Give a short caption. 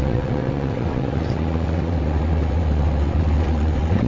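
A car being driven, its engine and tyres giving a steady deep rumble, with the engine note rising and falling as the car speeds up and slows. A few brief clicks or knocks break through.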